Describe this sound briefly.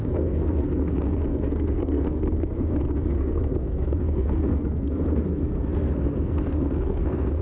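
Steady wind buffeting on a bike-mounted camera's microphone as a bikejoring mountain bike rides fast over dirt and grass trail, with tyre rumble underneath and a few small clicks and rattles.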